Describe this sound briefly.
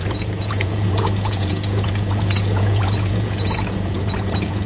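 Water pouring and splashing steadily into glass aquarium tanks, with a fine crackle of falling streams over a steady low hum.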